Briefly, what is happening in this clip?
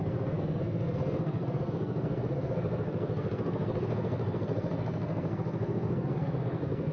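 Yamaha R25 twin-cylinder engine in a modified old Vixion, running loud at light throttle as the bike rolls along at low speed.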